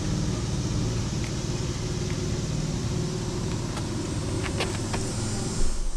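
Low, steady rumble of a motor vehicle engine running, with a couple of faint clicks about four and a half seconds in.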